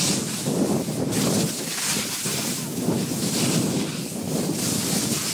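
Wind buffeting the microphone of a camera carried down a snow run, with the hiss of skis or a snowboard scraping over the snow rising and falling in repeated surges.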